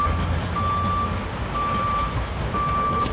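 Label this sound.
reversing beeper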